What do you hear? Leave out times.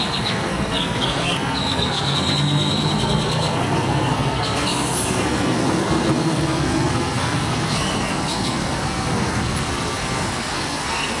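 Mark VII ChoiceWash XT rollover car wash running: a steady rush of water spray and machinery. Birds chirp now and then.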